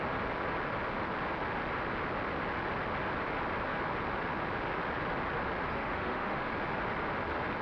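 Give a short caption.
Loud, steady rush of airflow and motor noise on the onboard camera of an FPV aircraft in flight, with a faint steady whine.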